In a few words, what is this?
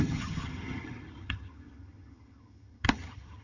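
fireworks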